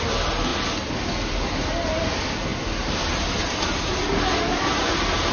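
Cloth rustling and rubbing in short stretches as fabric pieces are handled, over a steady hiss of workshop noise.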